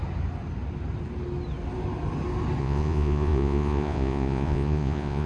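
Street traffic: the steady low rumble of car and truck engines going past, slowly getting louder.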